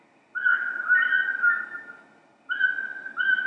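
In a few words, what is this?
whistle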